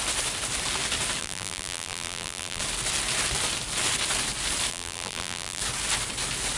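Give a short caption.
Wet, soapy wool felt being rubbed and kneaded by plastic-gloved hands on bubble wrap while it is fulled: a continuous wet rubbing and plastic rustling with many small clicks.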